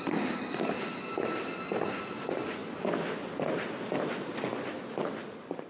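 Footsteps walking at an even pace, about two steps a second, with a faint steady high tone behind them.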